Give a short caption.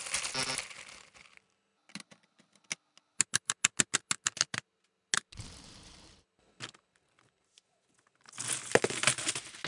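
Loose granules rustling and scraping in stretches as they are spread and disturbed by hand, broken up by runs of sharp clicks from Lego Technic plastic parts being handled and fitted.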